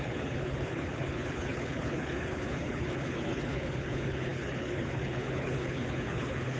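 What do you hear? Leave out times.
Coach bus heard from inside the passenger cabin: steady engine and road noise with a low drone.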